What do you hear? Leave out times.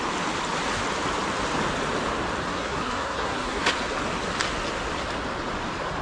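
Steady rushing noise of wind and choppy water.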